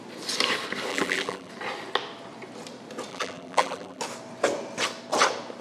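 Cranberry scone dough being mixed by hand in a stainless steel bowl: soft squishing and scraping against the metal, a busy stretch about a second in, then short strokes about twice a second through the second half.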